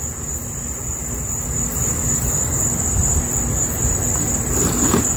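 Insects trilling steadily in one continuous high-pitched drone.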